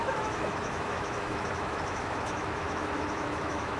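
Nissan 240SX's engine idling steadily, heard at the exhaust as an even low rumble.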